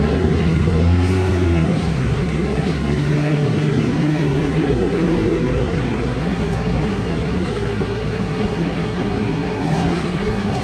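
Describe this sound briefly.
Alexander Dennis Enviro400 double-decker bus heard from the upper deck while driving: a steady low engine drone with a whine that rises and falls in pitch several times as the bus speeds up and slows.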